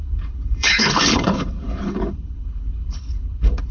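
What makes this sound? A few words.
metal scraping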